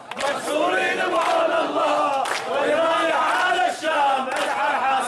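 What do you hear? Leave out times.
A lead chanter and a crowd of men chanting Arabic protest slogans, with hand-clapping.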